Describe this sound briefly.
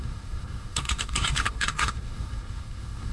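Typing on a computer keyboard.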